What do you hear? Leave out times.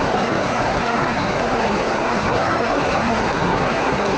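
Heavy rain falling steadily, a dense, unbroken spatter of drops hitting an umbrella overhead.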